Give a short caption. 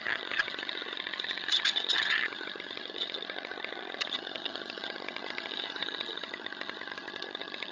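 A two-stroke top-handle chainsaw, a Stihl MS 200T, running steadily close by without surging, with several sharp clicks and knocks from branches and climbing gear.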